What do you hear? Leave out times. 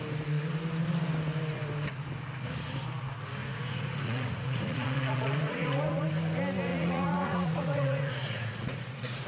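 Engines of compact pickup trucks racing on a dirt track, their pitch climbing as they accelerate and dropping as they back off for the turns, with several long pulls.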